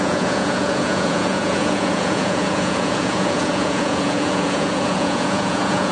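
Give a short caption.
Belt-driven industrial centrifugal blower running steadily, drawing moist air from a humidifier: a loud, even rush of air with a few steady hums from the motor and fan.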